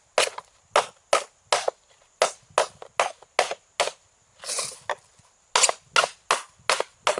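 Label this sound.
bamboo chopping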